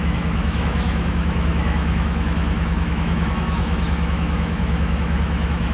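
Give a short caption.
Cats purring while the kittens nurse: a steady, low, unbroken purr.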